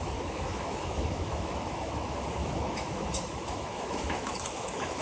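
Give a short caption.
Rain drumming hard on a metal window ledge and on the body of the phone, a dense clatter of drop hits.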